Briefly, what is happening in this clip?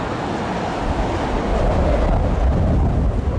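Boeing 787 airliners' jet engines running, a steady rushing noise mixed with strong gusty wind on the microphone.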